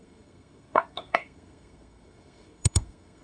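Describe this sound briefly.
Wire balloon whisk beating butter and egg in a glass mixing bowl, its wires clicking and scraping against the glass.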